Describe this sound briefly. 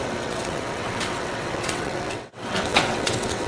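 Scattered light knocks and clicks from workers handling a solar panel and stepping on a metal roof, over a steady background hiss.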